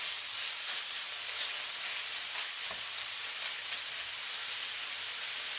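Ground beef with chopped onion and peppers sizzling steadily in oil in a nonstick frying pan as it browns, with a wooden spoon scraping through it as it is stirred.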